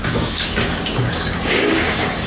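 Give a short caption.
Wet eating sounds of people eating rice and dal by hand: fingers mixing food on plates and mouths chewing, a few short, soft, separate sounds.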